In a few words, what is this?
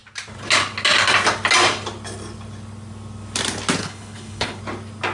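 power tool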